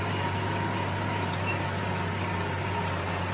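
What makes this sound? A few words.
tractor engine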